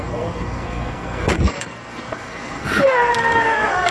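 Low wind rumble on the microphone, a sharp knock about one and a half seconds in with a smaller one just after, then a long, high-pitched voice call from about three seconds in, held and falling slightly in pitch.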